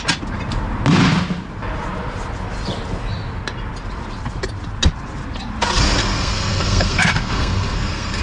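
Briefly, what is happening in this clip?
Trailer tire and wheel work: scattered sharp clanks and knocks over a low steady hum.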